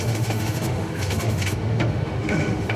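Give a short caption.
Teeth of a steel differential gear being dressed by hand with a small abrasive tool: quick, repeated scraping strokes on the metal, over a steady low hum.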